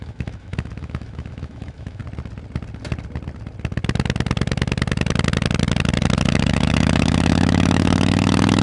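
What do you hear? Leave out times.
Harley-Davidson Forty-Eight's 1200 cc V-twin through Vance & Hines exhausts, idling with a low pulsing beat.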